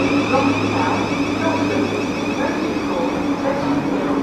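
Thameslink Class 700 electric multiple unit pulling out of the platform, its electric drive giving a steady high whine over a low hum.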